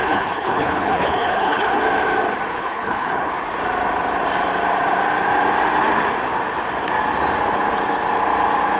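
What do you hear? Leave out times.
Go-kart engine heard onboard from the kart while lapping, its pitch repeatedly rising under acceleration and falling off as the driver lifts for corners.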